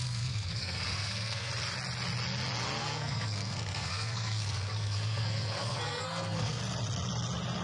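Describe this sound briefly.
Demolition derby cars' engines revving hard and wheels spinning in the dirt, a loud continuous din with engine pitch surging up and down a few times.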